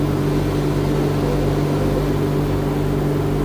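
A steady low hum with a faint even hiss behind it, unchanging throughout, with no bell or other struck sound.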